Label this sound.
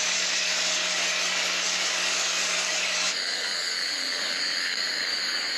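welding torch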